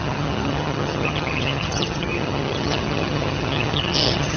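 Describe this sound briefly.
Small birds chirping in short, quick series again and again, over a faint low rumble.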